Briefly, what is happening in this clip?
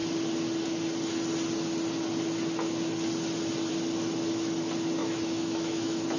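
Beef chunks sizzling steadily in a hot pan with garlic as they are stir-fried, a wooden spatula tapping against the pan now and then. A steady low hum runs underneath.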